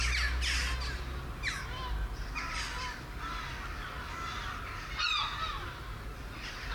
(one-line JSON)
{"title": "Birds in centre The Hague - Seagulls, Crows and Jackdaws", "date": "2016-06-19 11:30:00", "description": "An 'aerial battle' above my house between seagulls, crows and jackdaws.\nBinaural recording", "latitude": "52.08", "longitude": "4.31", "timezone": "Europe/Amsterdam"}